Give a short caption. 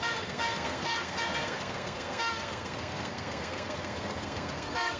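Steady rumble of a passenger train moving slowly through a railway yard.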